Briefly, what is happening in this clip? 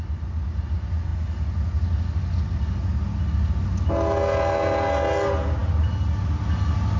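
CSX freight train's diesel locomotive approaching and passing with a steady low engine rumble that grows louder.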